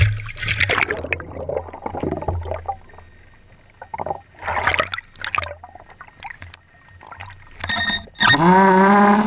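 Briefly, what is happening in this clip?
Underwater sound in shallow sea water: scattered clicks, knocks and water movement against the camera.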